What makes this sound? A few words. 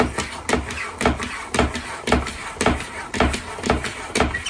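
cat paws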